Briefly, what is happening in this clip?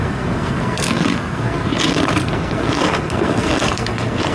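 Crisp Lay's potato chips crunching while being chewed, picked up close by a clip-on lavalier mic as a run of irregular sharp crackles. The foil snack bag crinkles as a hand reaches back into it.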